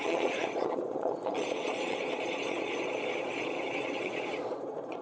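Drill press running with its bit cutting into a Ford Model T transmission brake drum, removing metal at the drum's heavy spot to balance it. The high cutting sound breaks off for about half a second a second in, then resumes and stops shortly before the end while the press keeps running.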